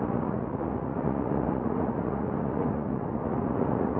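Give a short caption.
Volvo S40's in-cabin road and engine noise while cruising steadily through a road tunnel: an even, muffled rumble with no sharp sounds.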